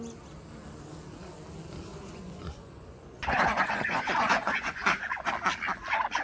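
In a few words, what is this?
duck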